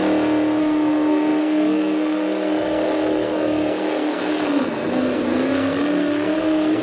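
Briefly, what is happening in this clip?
Antique tractor's V-8 engine at high revs, pulling a sled down a dirt track.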